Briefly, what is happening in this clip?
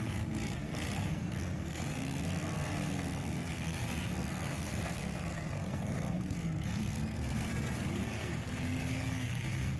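Engines of several stock compact cars in a demolition derby running and revving, their pitch rising and falling again and again over a steady low rumble.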